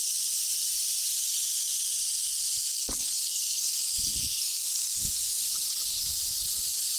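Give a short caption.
Many rattlesnakes rattling together at a den.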